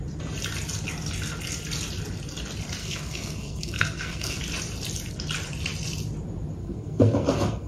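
Hot water pouring from an electric kettle into a stainless steel bowl of smoked pork, a steady splashing stream that stops about five and a half seconds in. A short thump follows about a second later.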